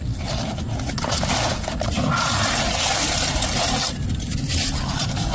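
Aluminium foil crinkling and tearing as it is peeled off a grilled fish, loudest from about two to four seconds in, then stopping abruptly.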